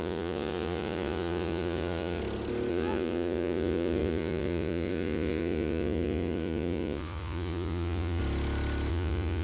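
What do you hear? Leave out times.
Small gasoline engine of a jet-powered kayak running steadily at speed, with water rushing and splashing around the hull. The engine's tone shifts abruptly a few times.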